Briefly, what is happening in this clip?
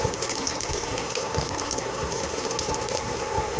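Shredded cabbage frying in oil in a shallow pan: a steady soft sizzle with small crackles, over a steady thin whine from the induction cooktop.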